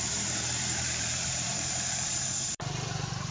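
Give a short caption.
Steady outdoor ambience.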